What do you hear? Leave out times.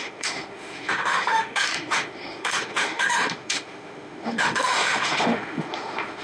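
Hand tools and small metal parts clinking and clicking, with scattered knocks and handling noise, during work on an e-bike motor's mounting and wiring.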